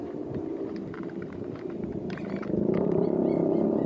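A low rumble that grows louder about three seconds in and holds, with a scatter of faint light clicks before it swells.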